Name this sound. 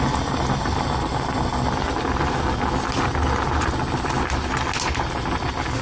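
boiling pot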